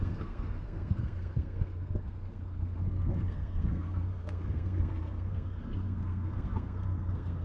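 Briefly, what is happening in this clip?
Boat motor running steadily with a low hum under wind and water noise as the boat moves.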